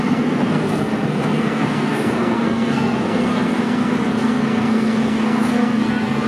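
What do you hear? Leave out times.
Large diesel vehicle engine idling with a steady, unbroken drone.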